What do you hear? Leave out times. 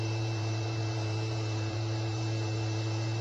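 A 110 VDC CNC spindle motor running unloaded at a steady speed, switched on through a 24 V relay.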